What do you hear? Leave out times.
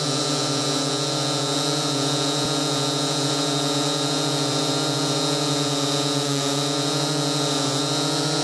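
Syma quadcopter's electric motors and propellers running in flight, a loud steady multi-toned whine picked up by a smartphone mounted on the drone.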